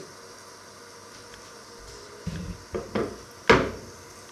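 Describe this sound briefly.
Wooden cutting board handled and set down on a glass cooktop.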